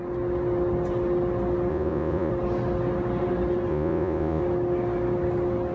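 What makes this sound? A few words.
hum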